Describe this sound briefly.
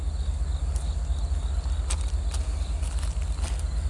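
Loaded coal train rolling past: a steady low rumble with scattered sharp clicks from the wheels, slowly growing a little louder.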